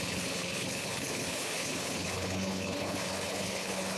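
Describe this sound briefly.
Gasoline walk-behind rotary lawn mower, its small single-cylinder engine running steadily while cutting grass.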